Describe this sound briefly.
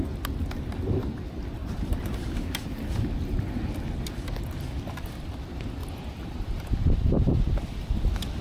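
Wind buffeting the microphone over choppy water rushing and splashing along a moving kayak's hull.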